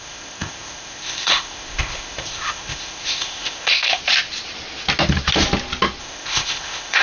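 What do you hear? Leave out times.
Cordless power tools and plastic packaging being handled: scattered clicks, knocks and rustles.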